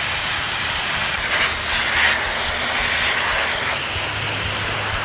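Garden hose spray nozzle running, a steady hiss of water spraying.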